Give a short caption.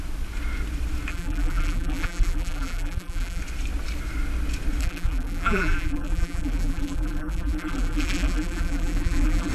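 Mountain bike ridden fast down a dirt singletrack, heard through a handlebar-mounted GoPro: steady wind rumble on the microphone with the rattle of the bike and its tyres on the dirt.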